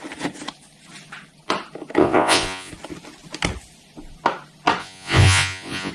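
Scattered sharp clicks and knocks of a Torx screwdriver and loose screws against a plastic airbox lid as the lid's screws are taken out, about half a dozen in a few seconds with short pauses between, then a brief dull thud.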